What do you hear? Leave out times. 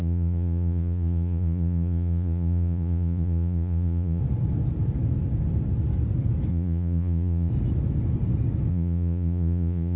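Steady low rumble of jet engines and rushing air heard inside an airliner cabin, climbing after takeoff.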